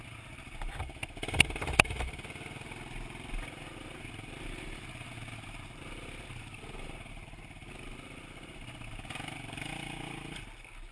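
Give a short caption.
Kawasaki KLX140L trail bike's small single-cylinder four-stroke engine running under changing throttle on rough dirt.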